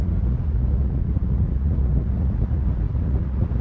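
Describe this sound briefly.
Wind buffeting the microphone of a camera mounted on the roof of a moving car, a steady low rumble mixed with the car's road noise.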